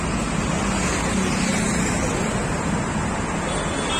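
Steady road traffic noise from vehicles passing on a city street.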